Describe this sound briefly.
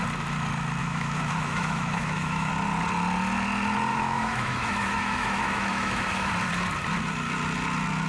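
Yamaha Super Ténéré motorcycle's parallel-twin engine running on the road.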